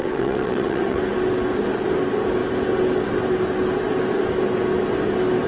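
Electric air fryer preheating, its fan running with a steady hum and one held tone.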